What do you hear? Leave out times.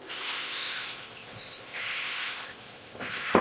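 Paper towel wiping down a wooden cutting board: several rubbing strokes, with four sharp knocks on the wood.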